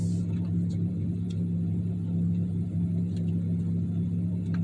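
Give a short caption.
Steady low hum of a running car heard from inside the cabin.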